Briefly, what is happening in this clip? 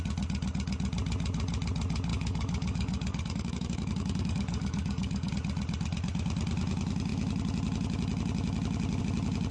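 Yamaha V Star 1300 V-twin with loud drag-pipe exhaust, running at low speed with a steady pulsing beat.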